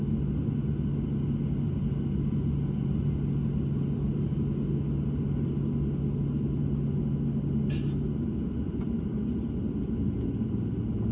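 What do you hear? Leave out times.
Cabin drone of a Boeing 737-700 with its CFM56-7B jet engines idling: a steady rumble.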